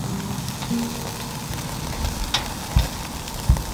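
Frenched lamb rack chops sizzling on a wire grate over a charcoal fire: a steady hiss with a few sharp pops of fat.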